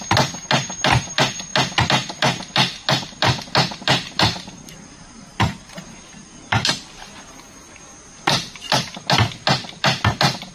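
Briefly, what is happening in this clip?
Wood being chopped by hand with a blade.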